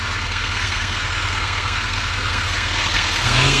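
A GMC pickup's Duramax diesel engine idling steadily with a low, even hum, running as the booster vehicle while jumper cables charge a truck's dead battery.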